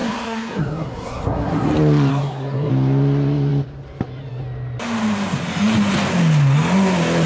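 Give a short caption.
Rally car engines revving hard as the cars pass at speed, pitch rising and falling with gear changes and lifts.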